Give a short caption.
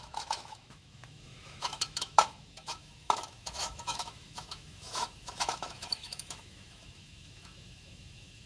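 Rusty sheet-metal Feuerhand hurricane lantern being handled, its loose wire bail and frame clinking and rattling in many quick light metallic knocks.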